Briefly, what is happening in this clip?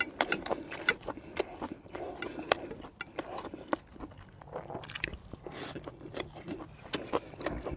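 A man eating close to the microphone: chewing and biting food with irregular crunches and quick mouth clicks throughout.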